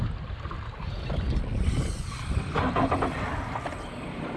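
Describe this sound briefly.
Wind rumbling on the microphone over choppy sea.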